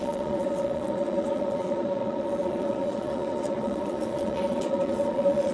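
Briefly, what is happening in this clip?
Airbus A321neo cabin noise while taxiing, its Pratt & Whitney PW1100G geared turbofan engines at low power giving a steady whine over an even hiss.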